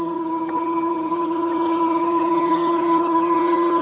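Background score: a single long held note, steady in pitch, slowly swelling louder.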